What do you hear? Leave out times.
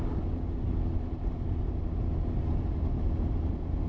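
Yamaha YZF1000R Thunderace inline-four motorcycle engine running at road speed under a steady rush of wind noise, its engine note drifting slowly up and down.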